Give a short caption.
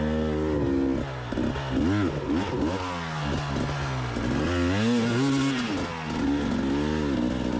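Dirt bike engine under way.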